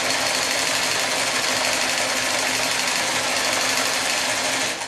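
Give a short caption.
Chaika-142M electric sewing machine running steadily at speed as it sews a zigzag stitch through fabric.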